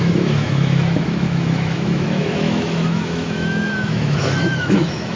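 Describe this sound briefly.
A motor vehicle engine running steadily nearby, its low hum shifting a little in pitch.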